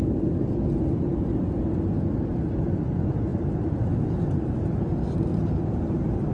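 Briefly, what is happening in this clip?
Steady cabin noise of a Boeing 737 airliner in flight: the drone of the jet engines and rushing air heard inside the cabin.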